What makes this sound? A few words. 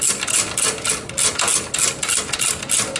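ratchet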